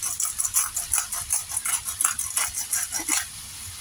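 Black-pepper grinder being twisted over a pan of vegetables: quick, rhythmic grating crunches, about four or five a second, that stop about three and a half seconds in. A single sharp click comes near the end.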